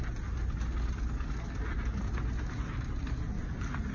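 Low steady rumble with faint scattered clicks and rustles: handling and movement noise from a phone carried while walking.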